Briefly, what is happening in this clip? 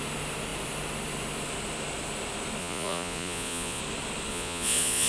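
Steady low hum of a light-rail station beside a train standing at the platform.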